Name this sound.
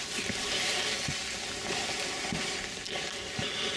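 bracken rustling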